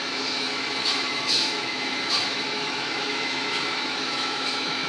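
Steady machine-like whooshing noise with a faint low hum under it, and three short hissing swishes in the first half.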